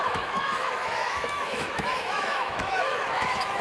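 Game sound from the arena: a basketball bouncing on the hardwood court, with steady crowd noise and several sharp knocks.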